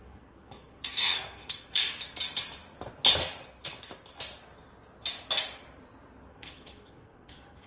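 Steel frame parts and bolts of an IKEA LERBERG shelf unit clinking and knocking as they are fitted together by hand. An irregular run of sharp metal clicks, loudest about three seconds in.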